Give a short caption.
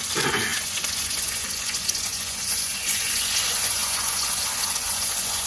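Tiger prawns frying in hot oil in a pan.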